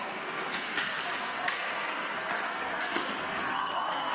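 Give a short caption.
Ice hockey game noise in an indoor rink: a steady din of spectators' voices and shouts, with frequent sharp knocks and thuds from sticks, puck and boards.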